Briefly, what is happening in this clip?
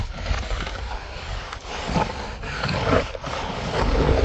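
Steel hand trowel scraping and smoothing wet concrete on the top of a cinder-block wall in repeated strokes, with a shovel scraping through the concrete mix.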